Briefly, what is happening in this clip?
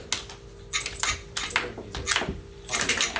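Irregular clicking and tapping of typing on laptop keyboards, over a steady hum.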